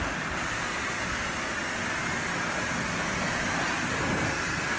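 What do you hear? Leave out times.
High-pressure washer jet spraying water onto a tractor's engine and fender: a steady hiss of spray on metal that starts suddenly.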